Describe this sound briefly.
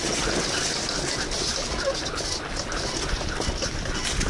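A team of harnessed huskies running on a leaf-covered forest trail: a steady rustle and scuffle of many paws through fallen leaves, full of small clicks, with the rig rolling along behind them.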